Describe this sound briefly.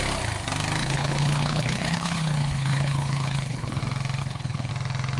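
ATV engine running while plowing snow with a front blade, its pitch rising and falling as the throttle opens and closes.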